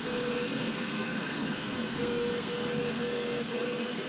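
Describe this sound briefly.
Glider cockpit: a steady rush of airflow past the canopy with the audio variometer sounding a string of short beeps.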